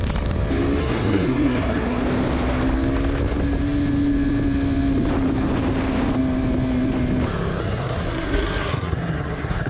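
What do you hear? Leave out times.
Motorcycle engine heard from the rider's seat while riding.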